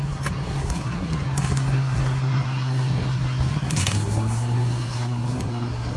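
A motor hums steadily at a low pitch, which drops a little about three and a half seconds in, with a few small clicks over it.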